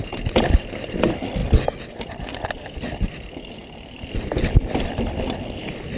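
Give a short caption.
Mountain bike riding fast down a dirt trail: a steady rush of tyre and wind noise, with scattered sharp knocks and rattles as the bike hits bumps.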